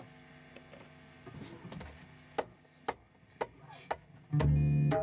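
Four sharp wooden clicks, evenly spaced about half a second apart, counting the band in. About a second later a bass guitar and acoustic guitar start playing together.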